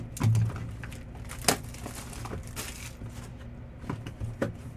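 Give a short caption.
Trading cards and their packaging being handled at a table: irregular clicks, taps and short rustles as cards are slid, stacked and sorted, over a steady low hum.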